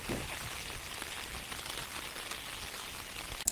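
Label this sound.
rain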